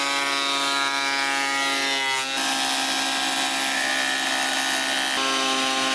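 Parkside PADM 1250 planer-thicknesser running and planing wood, a steady motor whine over the rush of the cutter block. The sound is three short clips cut together. Just before the first change the whine drops in pitch.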